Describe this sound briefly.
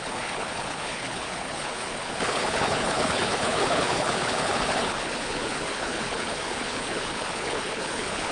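Steady rush of running water.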